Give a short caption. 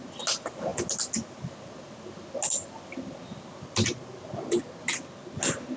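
Computer mouse and keyboard clicks: about a dozen short, sharp clicks at uneven intervals, some in quick runs of three or four.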